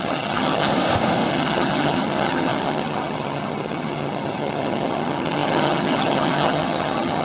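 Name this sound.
ocean waves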